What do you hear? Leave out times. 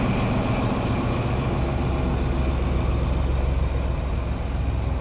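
Diesel locomotive engines running loudly at close range.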